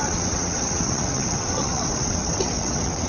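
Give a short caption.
Cicadas singing in a steady, high-pitched chorus, with a low rumble underneath and a few faint short whistles.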